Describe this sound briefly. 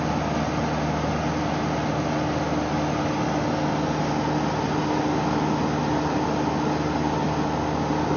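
Cessna 152's four-cylinder Lycoming piston engine and propeller droning steadily in cruise flight, heard inside the cabin with airflow noise.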